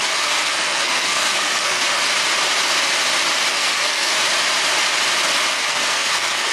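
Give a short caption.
Iron ore pellets pouring down steel ore dock chutes into a lake freighter's cargo hold.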